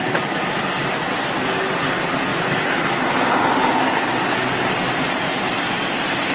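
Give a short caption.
Triang or Lima model railway trains running on the track.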